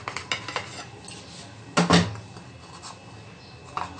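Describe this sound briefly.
Kitchen knife cutting through sliced white bread on a plate: light scraping and small clicks of the blade and bread against the plate.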